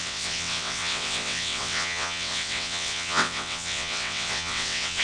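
Peanuts deep-frying in hot oil in a wire-mesh strainer held in a kadai: a steady sizzle with fine crackling, and one sharper click about three and a half seconds in.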